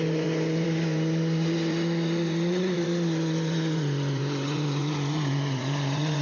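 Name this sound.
diesel engine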